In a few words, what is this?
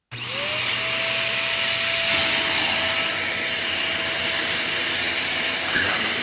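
vacuum cleaner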